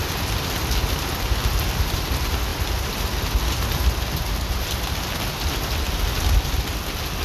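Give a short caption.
Heavy rain falling steadily in a thunderstorm, with a constant low rumble underneath and a few sharper drop impacts now and then.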